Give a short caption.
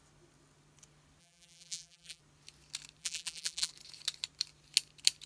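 Rapid runs of sharp clicks and taps from small hard-plastic doll accessories being handled and tapped with long fingernails, coming in several bursts with short pauses between.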